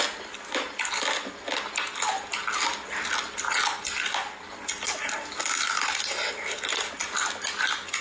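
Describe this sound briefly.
Close, irregular crunching and clicking of small raw live crabs being bitten and chewed, with crab shells clattering against a glass bowl.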